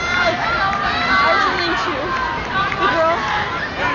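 Track-meet spectators shouting and cheering for the runners, several raised voices overlapping.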